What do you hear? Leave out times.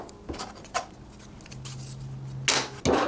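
Wood, clamps and tools being handled and set down on a wooden workbench: a string of sharp knocks and clatters.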